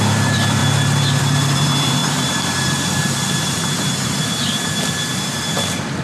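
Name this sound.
lawn mower engine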